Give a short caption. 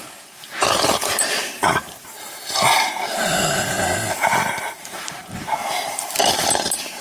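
A dog vocalizing in a series of growly moans.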